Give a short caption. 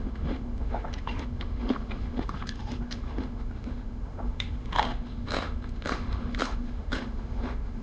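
Two people chewing mouthfuls of fresh raw greens and vegetables: a steady run of crisp crunches.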